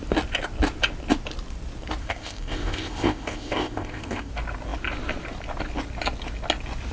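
A person chewing a mouthful of kimchi with the mouth closed: soft, irregular crunches and small clicks, quietly.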